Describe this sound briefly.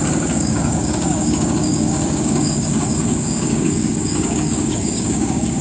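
Kubota GL46 tractor's diesel engine running steadily under load as it climbs a slippery slope with a trailer of wood.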